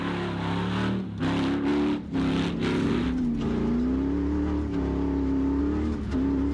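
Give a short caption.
Off-road race truck's engine revving hard and easing off again and again as it is driven flat out on grass, its pitch sweeping up on each acceleration.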